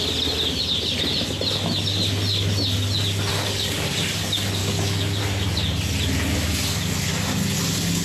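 Newly hatched Joper chicks cheeping in a box, many quick, high, falling peeps that thin out and fade about three and a half seconds in. A steady low hum from the running egg incubators lies underneath.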